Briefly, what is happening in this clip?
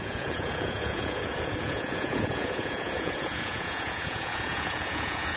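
A moving vehicle's engine running steadily, mixed with road and wind noise, with a faint whine that rises and falls.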